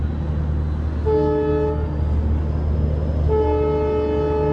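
Indian Railways broad-gauge locomotive horn sounding twice, a short blast and then a longer one, over a steady low drone.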